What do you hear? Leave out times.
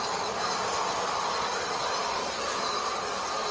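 SR Merchant Navy class steam locomotive 35028 Clan Line, a three-cylinder Pacific, hauling a train of Pullman coaches.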